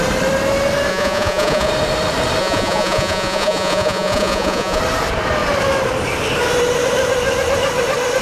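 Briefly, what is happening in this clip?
Go-kart motor running under the driver while lapping, its pitch rising and falling with speed and dropping sharply several times as the kart slows for corners.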